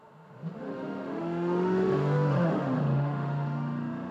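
2008 GMC Sierra 1500 V8 pickup accelerating past on the road. The exhaust rises in pitch as it closes in and is loudest about two seconds in. It then drops in pitch as it passes and carries on at a lower, steady pitch.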